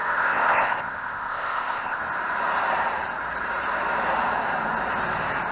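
Steady rush of busy highway traffic passing close by, tyre and engine noise swelling and easing as vehicles go past, loudest in about the first second.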